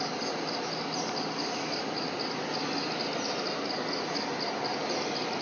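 Insects chirring steadily in a high, evenly pulsed trill over a constant background hiss.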